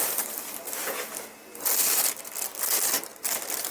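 Bubble wrap and a plastic bag crinkling as a wrapped camera body is handled and lifted out of its packaging. The crinkling comes in irregular bursts, the loudest about two seconds in.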